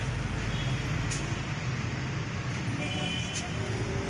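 Small gasoline engine of a one-bagger concrete mixer running steadily with its drum turning. Two short sharp sounds about a second in and near the end.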